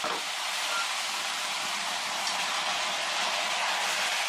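Green peppers sizzling in a hot wok in a little sauce as aged vinegar is drizzled over them, with a couple of sharp clinks of the ladle against the wok at the start. The sizzle swells near the end as a metal spatula stirs the peppers.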